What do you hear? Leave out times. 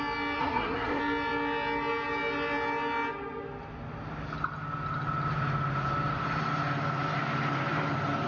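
An express train hauled by a WDP4 diesel locomotive sounds its horn at speed.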